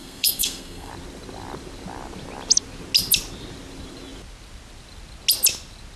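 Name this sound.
woodcock call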